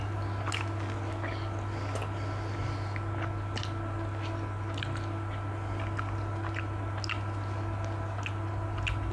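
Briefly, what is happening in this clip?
Close-miked chewing and small mouth clicks as a man eats prawn sushi, over a steady low hum.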